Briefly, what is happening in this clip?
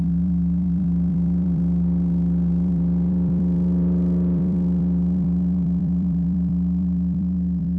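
Electromagnetic fields made audible through induction headphones, here by a large video display screen: a steady electrical hum with a strong low tone and several overtones, starting abruptly.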